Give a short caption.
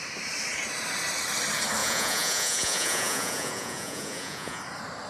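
Kingtech K-260 model jet turbine of a large RC Havoc at high power on its take-off run.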